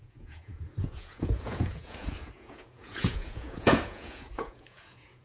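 Pet otter making short noises as it plays, in irregular bursts, the loudest about three and a half seconds in, dying down near the end.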